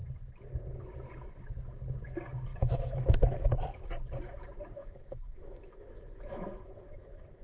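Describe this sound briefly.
Lake water splashing and gurgling around a swimmer, over a steady low rumble, with several sharper splashes.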